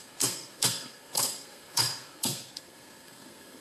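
Panel toggle switches flipped by hand: six sharp clicks about half a second apart, stopping about two and a half seconds in.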